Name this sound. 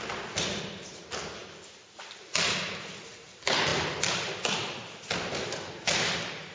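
breakfall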